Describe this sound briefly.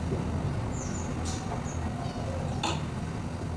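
Light scratching of a pen drawing lines along a plastic ruler on paper, with a handful of short clicks and taps as the ruler is set down and shifted, over a low steady hum.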